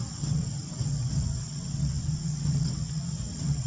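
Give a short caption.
Insects in the surrounding forest keeping up a steady, high-pitched drone, with a low rumble underneath.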